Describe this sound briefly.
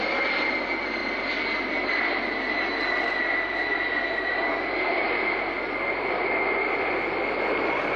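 Boeing B-52 Stratofortress's eight jet engines running in a low flyby: a steady rush of jet noise with a high whine that slowly falls in pitch.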